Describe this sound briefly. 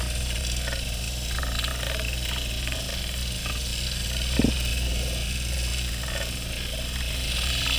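Steady low droning hum made of several even tones.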